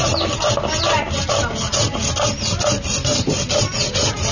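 Stone roller (nora) rubbed back and forth over a flat grinding stone (shil), grinding cumin seeds into a wet paste: an even grating rasp of several quick strokes a second.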